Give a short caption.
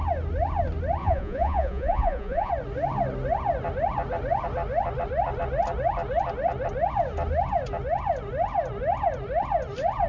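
Ambulance siren on a fast yelp.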